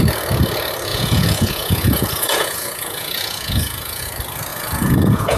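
Riding a bicycle: irregular low gusts of wind buffeting the microphone, with light mechanical rattling from the bike and a sharp click about two and a half seconds in and another near the end.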